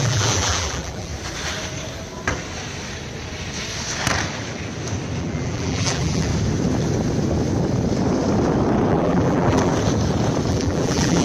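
Rushing air buffeting the microphone of a camera sliding down a snow slope, mixed with the hiss and scrape of edges on the snow. It eases off for a few seconds near the start, with two brief knocks about two and a half and four seconds in.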